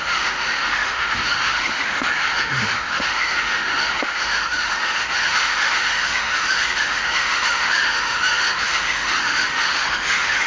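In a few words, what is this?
goose flock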